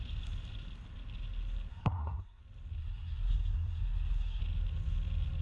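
Wind buffeting the microphone on a moving outrigger boat, over the steady running of the boat's engine and the rush of water. About two seconds in there is one sharp click, and the sound dips briefly before the wind and engine noise return.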